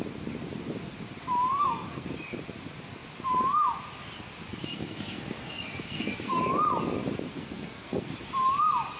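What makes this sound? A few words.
koel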